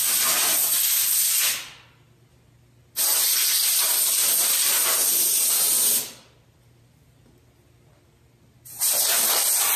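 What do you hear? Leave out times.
Compressed-air blow gun blowing sanding dust off a car frame.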